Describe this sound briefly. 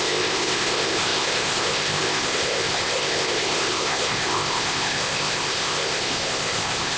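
Electric fan running: a steady rushing whir of air with a low, even motor hum underneath, unchanging throughout.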